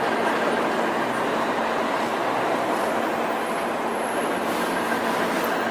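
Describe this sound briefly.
Steady noise of city street traffic, with buses and cars passing close by and a faint steady engine hum underneath.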